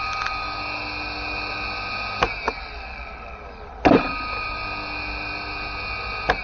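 TEC Motors three-phase electric motor running on test with a steady hum and whine. A sharp double click comes at about two and a half and six and a half seconds, and a heavy clunk about four seconds in is the loudest sound: push buttons and the contactor of its starter box.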